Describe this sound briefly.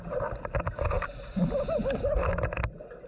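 Underwater scuba sounds: a diver's regulator breathing and exhaled bubbles gurgling and rumbling.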